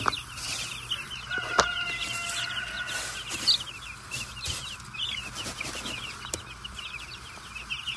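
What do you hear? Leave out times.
Dozens of five-day-old Cornish Cross meat chicks peeping constantly in short, high chirps, with a few brief knocks and rustles as the plastic feeders are handled in the wood-shaving bedding.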